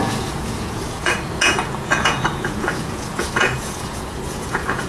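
Scattered light clicks and knocks of metal handling as a new spin-on oil filter is screwed onto the engine by gloved hand.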